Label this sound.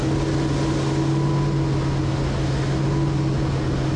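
outboard motor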